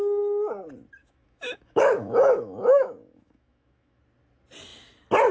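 Dog howling: a long, steady howl that falls off just under half a second in, followed by three short wavering howls, and a single short yip or bark near the end.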